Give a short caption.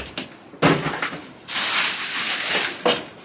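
Cardboard product boxes being handled and thrown into bags.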